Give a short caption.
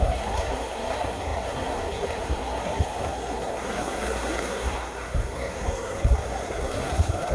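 Bison Airlighter 420 butane torch lighter running with its built-in air blower: a steady rushing hiss of flame and fan air, with irregular low rumbles. The rush shifts in tone a few times as the torch is moved about.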